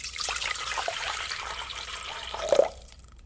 Pouring Water Into Metal Pot or Kettle
Clean recording of water being poured into a metal pot, meant to emulate the sound of water being poured into a kettle/teapot. Would work for pouring any liquid into almost any metal container (metal containers give off a subtle "twang" that isn't generally produced when pouring into other material containers such as glass, ceramic, plastic, wood, etc).
No processing of any kind applied.